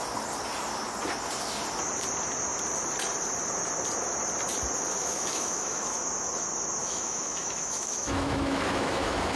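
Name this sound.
insect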